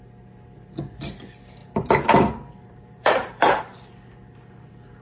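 Metal tools and hydraulic fittings being handled and set down on a wooden workbench, with an adjustable wrench among them. A few light clicks come first, then a cluster of clinks about two seconds in, then two sharp metallic clanks with a short ring a moment apart.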